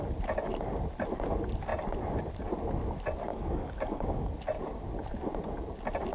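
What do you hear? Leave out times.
Muffled, steady rumbling with frequent small knocks and rustles: the handling noise of a camera mounted on the suit of a person walking over sand.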